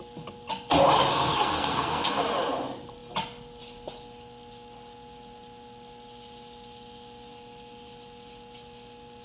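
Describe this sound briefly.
A metal part being fitted and clamped in a three-jaw lathe chuck: scattered light metal clinks and knocks.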